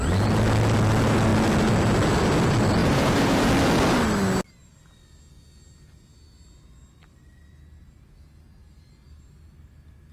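Electric RC plane's E-flite 15-size brushless motor and propeller at full power, very loud and overloading the microphone, its pitch dipping just before it cuts off abruptly about four and a half seconds in; a faint steady motor whine carries on after.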